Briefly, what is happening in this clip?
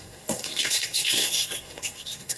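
Border paper being peeled from a transparent film dressing.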